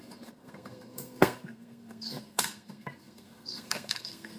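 Irregular metal clicks, taps and short scrapes of a steel screwdriver working against a rusty steel bench vise body, with one sharp knock about one and a half seconds in.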